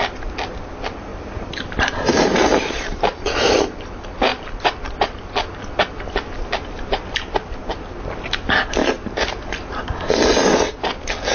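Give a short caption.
Close-miked eating of spicy enoki mushrooms: wet mouth clicks of chewing throughout, broken by several slurps of the strands.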